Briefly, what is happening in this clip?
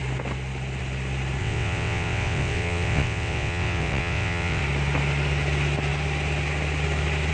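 Cessna 172's piston engine and propeller running steadily during a pre-flight engine run-up, heard from inside the cockpit.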